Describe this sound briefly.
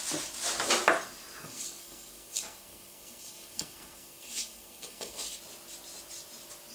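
Kitchen knife cutting through pork fat and meat on a wooden cutting board, with the blade scraping and knocking on the board.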